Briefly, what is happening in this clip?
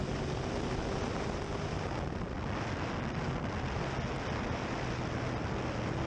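Open-wheel modified race car's V8 engine at racing speed, heard from inside the cockpit under a steady rush of wind and dirt-track tyre noise.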